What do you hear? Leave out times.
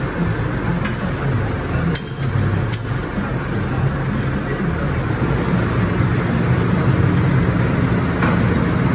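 Tractor diesel engine running steadily.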